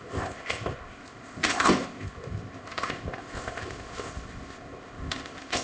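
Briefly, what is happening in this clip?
A utility knife slitting packing tape along the seam of a cardboard box, with scraping strokes and sharp clicks and knocks of the cardboard being handled.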